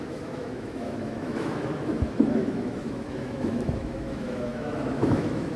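Motorized LEGO train with a blue-and-white electric locomotive rolling along plastic LEGO track over a steady background noise, with a few short knocks in the second half.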